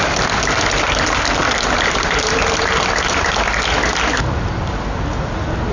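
A crowd clapping: a dense patter of many hands that cuts off abruptly about four and a half seconds in, leaving only a low outdoor rumble.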